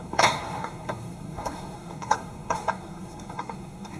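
Hand socket wrench on an extension driving small 10 mm-head bolts into a Honda GXV160 engine's top cover: a sharp metallic click about half a second in, then scattered lighter clicks of tool on metal. A faint steady hum runs underneath.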